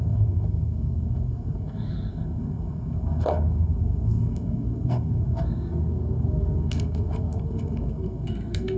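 Light clicks and taps of a new pair of sunglasses being handled, with one sharper click about three seconds in and a cluster of small clicks near the end, over a low steady room hum.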